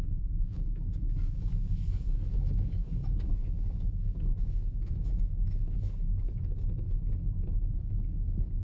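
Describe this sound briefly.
Car driving slowly on a gravel dirt road, heard from inside the cabin: a steady low rumble of engine and tyres.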